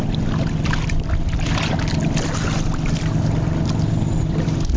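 Engine of a small outrigger fishing boat running steadily, a continuous low drone.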